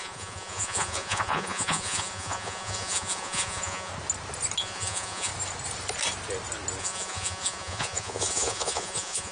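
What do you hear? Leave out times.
Metal harness hardware on a chuckwagon team jingling and clinking in irregular bursts.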